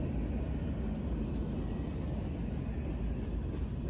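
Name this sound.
freight train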